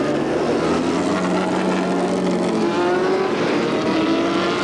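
Race car engines running: a steady engine note throughout, joined from about three seconds in by an engine note rising in pitch as it revs or accelerates.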